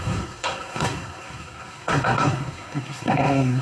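Wooden spoon stirring chunks of taro and pork in a stainless steel pot, with scattered clacks and scrapes of the spoon and pieces knocking against the pot, a quick run of them about two seconds in.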